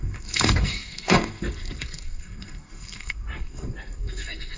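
Goats and sheep bleating, with a sharp knock about one and a half seconds in, the loudest sound.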